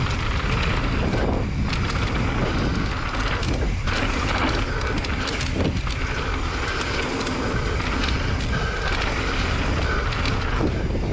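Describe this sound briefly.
Wind rushing over the microphone and mountain-bike tyres rolling fast over a dirt and gravel trail, a steady loud rush broken by scattered short knocks and rattles from bumps.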